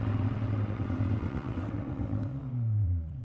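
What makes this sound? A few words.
snowmobile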